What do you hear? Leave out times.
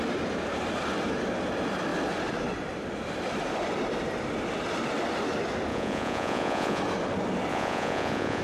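Container train's loaded flat wagons rolling past close by at speed: a steady rumble of steel wheels on rail with a clickety-clack of wheels over the rail joints.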